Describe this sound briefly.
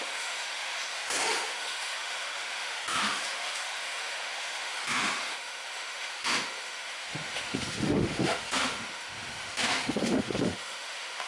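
Meat cleaver chopping a leg of lamb on a wooden chopping board.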